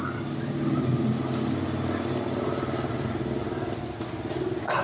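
A steady low motor hum, with a single sharp knock near the end.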